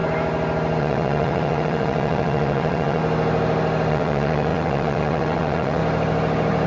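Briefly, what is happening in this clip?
MTE EM90 bed-type CNC milling machine cutting metal with a roughing end mill.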